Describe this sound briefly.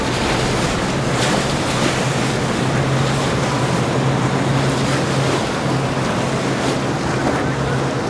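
Boat motor running with a steady low hum under a continuous rush of water and wind noise on the microphone.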